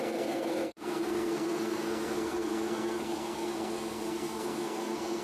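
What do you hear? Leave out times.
Steady hum and rush of an electric fan running.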